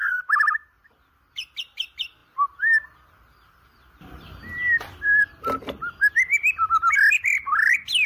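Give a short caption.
White-rumped shama (murai batu) singing: a fast, varied run of loud whistled notes sweeping up and down, in phrases broken by short pauses.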